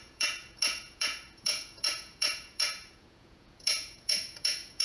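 Sharp metallic taps of a thin metal rod, used in place of a brass drift, knocking against the small metal parts of a Willcox & Gibbs sewing machine's automatic tension unit to drive them out. The taps come at about two or three a second, each ringing briefly, with a short pause about three seconds in.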